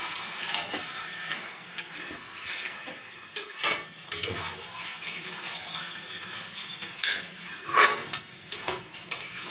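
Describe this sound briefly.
Metal spatula scraping and knocking against a metal kadai as chicken and fried potatoes are stirred in spiced oil, with the oil sizzling under it. The meat is at the kosha stage, being browned in the masala until done. The strokes are irregular.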